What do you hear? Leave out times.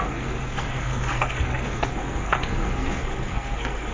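Leaking tap dripping into a sink.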